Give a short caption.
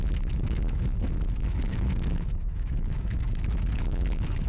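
A Volvo V40 T4 driving on a snow-covered frozen lake, heard from inside the car: a loud, steady noise of engine and tyres on snow.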